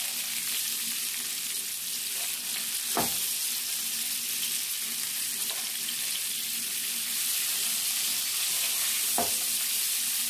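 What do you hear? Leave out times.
Mackerel steaks frying in hot oil in a non-stick pan: a steady sizzle, with a metal spatula clicking against the pan a couple of times.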